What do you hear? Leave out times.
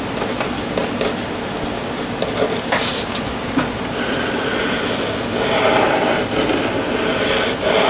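Pilot Frixion 0.7 mm erasable gel pen writing on paper.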